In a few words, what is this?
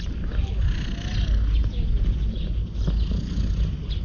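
animal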